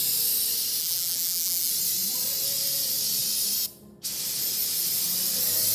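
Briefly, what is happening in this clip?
Aerosol spray can hissing steadily as solvent cleaner is jetted onto an automatic transmission valve body to wash the oil off it.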